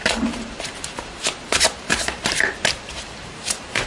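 A tarot deck being shuffled by hand: a run of irregular, sharp slaps and flutters of cards, loudest about two and a half seconds in.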